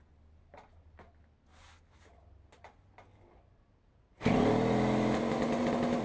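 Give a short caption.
Two-stroke petrol chainsaw engine catching at once when its crankshaft is spun by a reversed electric drill, after a few faint knocks.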